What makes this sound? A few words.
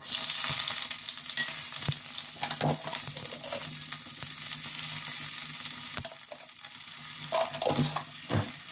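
frying onions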